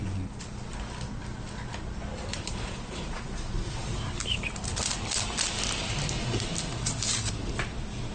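Handling noises from small objects on a table: light rustling and crinkling with scattered sharp clicks, thickest in a quick run of about a dozen loud ticks from about five seconds in to eight and a half.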